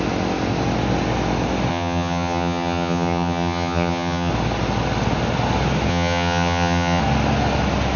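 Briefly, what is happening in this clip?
Heavy truck's diesel engine running with a steady low drone, with road traffic around it.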